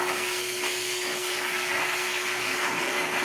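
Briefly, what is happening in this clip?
Heavy-duty K9 high-velocity dog grooming dryer blowing continuously: a steady motor whine under a strong rush of air that swells and dips as the nozzle is moved over the dog's thick coat.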